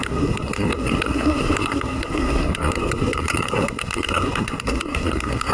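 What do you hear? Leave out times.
Chest-mounted camera rattling and banging against its mount in rapid, irregular clicks as a mountain bike runs down a bumpy dirt singletrack, over a steady rush of wind and tyre noise.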